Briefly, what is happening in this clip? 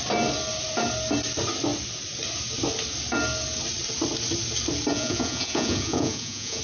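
Chopped beef tripe (matumbo) sizzling as it dry-fries in a pot. A wooden spoon stirs it, scraping and knocking against the pot in irregular strokes.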